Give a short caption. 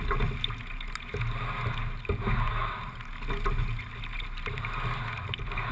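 Single racing scull being rowed steadily at about 17–18 strokes a minute.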